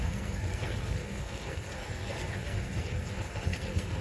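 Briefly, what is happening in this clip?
Rain falling steadily.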